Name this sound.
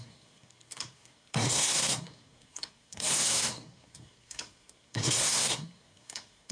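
knitting machine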